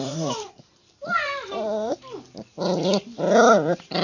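A puppy growling and whining at being held, in several drawn-out cries that waver in pitch, with short pauses between them.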